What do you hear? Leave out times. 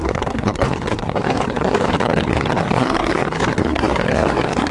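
Bass boat running at speed on open lake water: a steady rush of wind buffeting the microphone over the outboard motor and water noise.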